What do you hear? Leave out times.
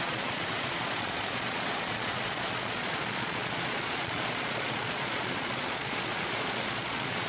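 Waterfall: falling water in a steady, even rush with much hiss, unchanging throughout.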